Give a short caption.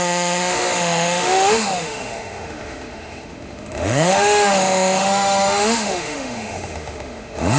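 Gas chainsaw running at low speed.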